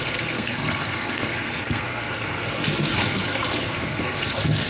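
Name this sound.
kitchen faucet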